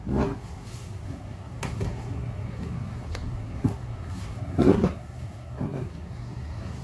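Steady low hum with a few short, dull knocks and faint clicks.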